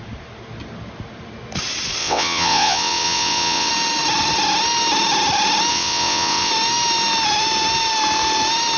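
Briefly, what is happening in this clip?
Hand-held electrode tip dresser running between the copper caps of a spot-welding gun, dressing the electrode tips.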